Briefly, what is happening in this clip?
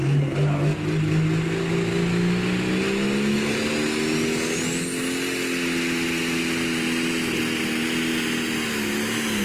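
International Harvester 1066 pulling tractor's turbocharged diesel under full throttle, pulling the sled down the track.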